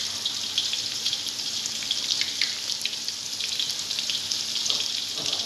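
Potato kababs coated in egg and vermicelli deep-frying in hot oil in a steel pot: a steady sizzle full of small crackles.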